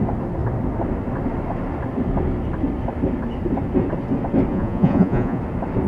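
Articulated lorry rolling at walking pace while turning, heard from the cab: diesel engine running under a low rumble, with many irregular rattles and knocks from the cab and trailer.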